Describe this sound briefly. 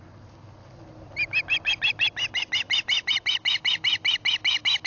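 Osprey calling.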